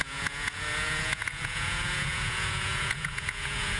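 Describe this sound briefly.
A 125cc two-stroke kart engine, heard from the driver's helmet with wind rushing over the microphone.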